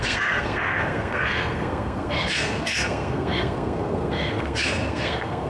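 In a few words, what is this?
crow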